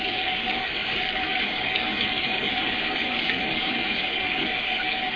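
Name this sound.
tap water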